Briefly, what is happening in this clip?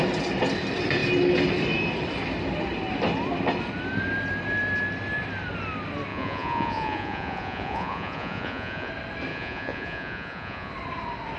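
Passenger train coaches rolling past at low speed, wheels clicking over rail joints with some squeal, fading as the train goes away.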